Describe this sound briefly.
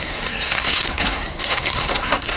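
Dry twigs and brush rustling and crackling.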